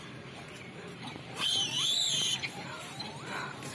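A young monkey's high-pitched, wavering squeal lasting about a second, near the middle, with softer wavering calls around it.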